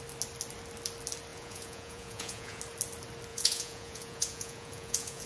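Rain falling outside: a soft steady hiss with irregular drips and ticks of drops striking hard surfaces, one louder tick about three and a half seconds in. A faint steady hum runs underneath.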